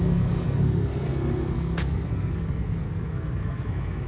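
A car engine idling with a steady low hum that fades slightly, and a single light click about two seconds in.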